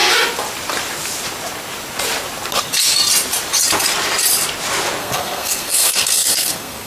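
Domestic cat scratching and scrabbling at a wooden door with its claws: a run of irregular scratchy scrapes from about two and a half to six and a half seconds in.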